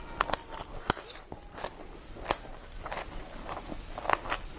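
Close-miked chewing of a mouthful of food: irregular crunchy clicks and crackles, several a second.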